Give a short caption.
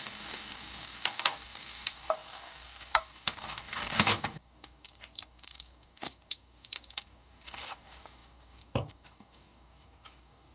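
Beaten egg sizzling in a rectangular omelette pan as it is rolled up with chopsticks and a spatula. Next come scattered clinks and scrapes of a spoon stirring chopped onion and mayonnaise in a glass cup.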